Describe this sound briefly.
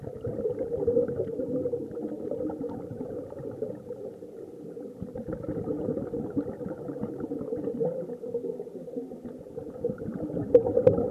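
Scuba divers breathing through their regulators underwater.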